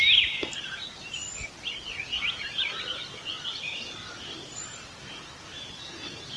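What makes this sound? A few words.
bird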